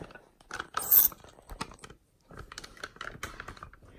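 Handling noises: scattered clicks and knocks, with a brief hissing scrape about a second in.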